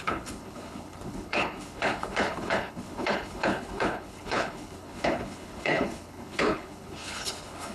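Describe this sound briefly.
Kitchen knife slicing king oyster mushrooms on a wooden cutting board.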